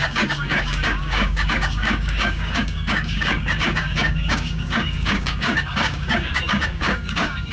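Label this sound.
scraping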